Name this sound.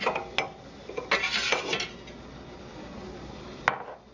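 glass clatter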